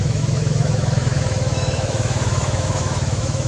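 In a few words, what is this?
engine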